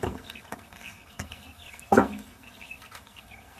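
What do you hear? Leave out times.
A flock of week-old Cornish meat chicks peeping continuously.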